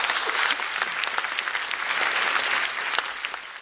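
Large audience in an auditorium applauding, a dense patter of many hands clapping that dies down near the end.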